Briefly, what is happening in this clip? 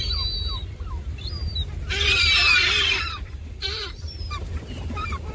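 A flock of herring gulls, adults and juveniles, calling: many short high-pitched cries and whistles, broken by louder harsh squawks a few times.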